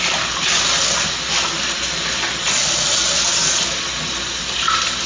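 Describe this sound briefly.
Kitchen faucet running into a stainless steel sink as a wet wig is rinsed under the stream; the splashing swells louder several times as the hair is moved through the water.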